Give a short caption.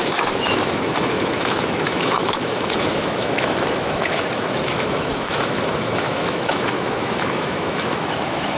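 Irregular footsteps and knocks on a rough, stony path as someone walks down a slope, over a steady rushing background noise.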